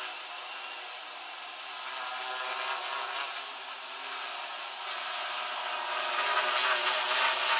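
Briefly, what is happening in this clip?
Home-built quadcopter's electric motors and propellers buzzing steadily in a hover.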